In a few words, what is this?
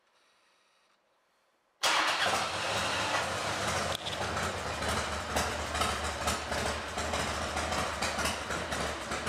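motorcycle engine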